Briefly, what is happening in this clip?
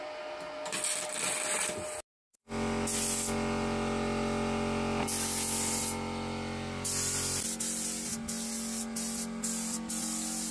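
Electric welding repair on a tractor cab's rusted steel panel: the arc crackles in bursts over a steady hum, with scattered clicks between.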